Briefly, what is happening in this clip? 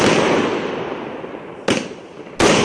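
A 49-shot firework cake firing its shots in a rapid volley.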